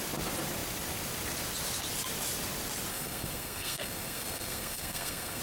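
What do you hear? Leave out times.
Thin game cards being taken one at a time off a deck on a wooden tabletop.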